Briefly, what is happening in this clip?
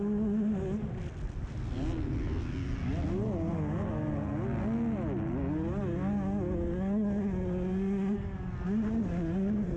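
MX2 motocross bikes racing, their engines revving hard and dropping back again and again through gear changes and jumps, the pitch swinging up and down the whole time.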